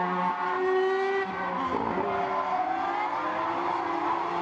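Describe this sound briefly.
Mercedes Formula 1 car's 2.4-litre V8 engine running at high revs.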